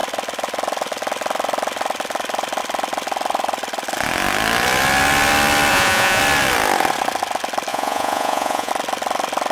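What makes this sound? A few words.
model engine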